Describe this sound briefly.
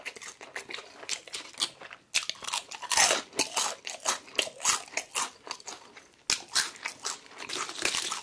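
Close-miked eating of crispy battered fried chicken: the coating crunches and crackles in dense, irregular bites, with chewing between them.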